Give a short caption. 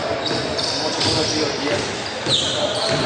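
Basketball game sound in a reverberant gym: the ball bouncing on the wooden court under players, coaches and spectators calling out.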